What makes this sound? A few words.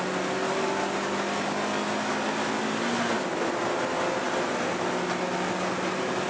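race car engine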